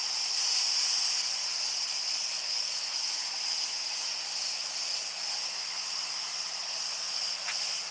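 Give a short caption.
Cicadas singing in a steady, continuous high-pitched drone.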